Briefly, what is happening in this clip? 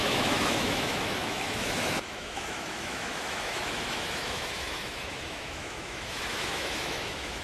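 Small sea waves breaking and washing up on a sandy beach, a steady rush that swells and eases, with wind buffeting the microphone. The sound jumps abruptly in level a few times where separate shots are joined.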